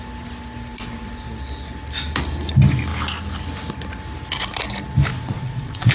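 Base metal case of a Hampden size 18 pocket watch being opened and closed by hand. There is one sharp click about half a second in, then scattered metal clicks and scrapes as a cover is lifted off and fitted back.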